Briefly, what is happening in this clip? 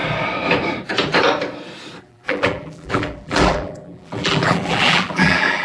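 Metal parts of a Cub Cadet 154 Lo-Boy garden tractor's clutch and drive being handled and fitted by hand: irregular clanks, knocks and scraping, with pauses between.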